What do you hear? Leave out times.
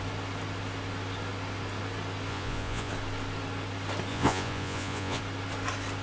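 Steady low background hum running without change.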